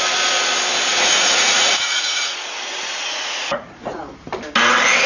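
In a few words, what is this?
circular saw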